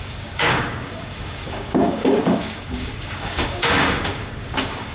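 Irregular knocks and clatters over a low steady hum: a bang about half a second in, three sharp knocks in quick succession around one and a half seconds in, a louder clatter around three and a half seconds in, and two light clicks near the end.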